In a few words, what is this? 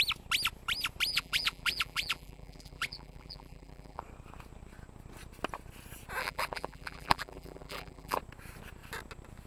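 squeak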